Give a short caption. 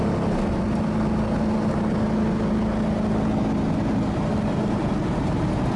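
Small-block Chevy V8 of a 1986 Chevy K-10 pickup pulling steadily at road speed, heard from inside the cab with road noise.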